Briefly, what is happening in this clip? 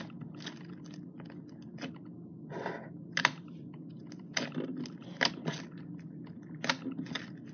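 Bead-filled crackle slime being pressed and kneaded by hand, giving sharp crunching crackles and pops.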